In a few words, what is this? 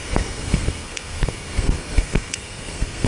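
clicks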